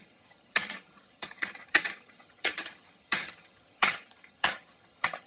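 Small hard puto cups being set down one by one on a metal tray, making about ten sharp clacks at an uneven pace of one or two a second.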